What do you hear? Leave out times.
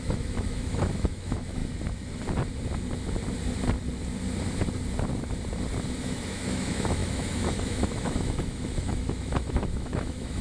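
Harbour ferry under way: wind buffeting the microphone over the steady drone of the ferry's engines, with the wake rushing along the hull.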